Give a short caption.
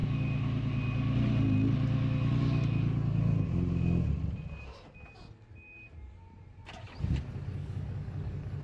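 Diesel engine of heavy earthmoving machinery running.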